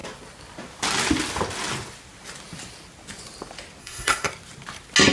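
Handling noise close to the microphone: a brief rustle, then two sharp knocks about a second apart, the second louder.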